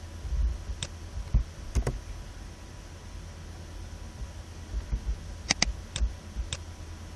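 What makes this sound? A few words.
computer mouse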